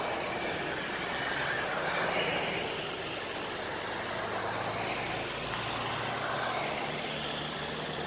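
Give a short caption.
Off-road vehicle driving, heard from inside the cab: the engine runs steadily under road and tyre noise.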